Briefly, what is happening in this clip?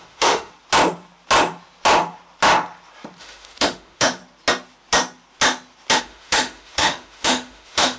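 Hammer driving nails into wooden planks.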